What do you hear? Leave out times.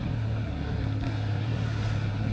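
Motorcycle engine running steadily at low speed.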